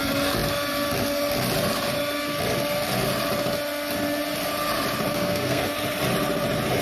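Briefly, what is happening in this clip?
Electric hand mixer running steadily at a constant pitch, its beaters whirring through sponge-cake batter as it is beaten after melted butter, baking powder and ovalet are added.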